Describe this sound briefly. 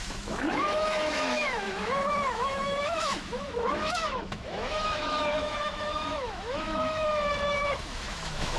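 Traxxas Spartan SR RC boat's 6S brushless motor whining at speed, its pitch dipping and climbing several times as the throttle is backed off and reapplied.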